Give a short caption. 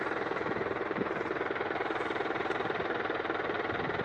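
Tractor engine idling steadily, a constant running sound with a fine, even rhythm.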